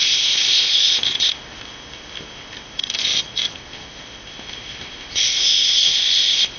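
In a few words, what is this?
fishing reel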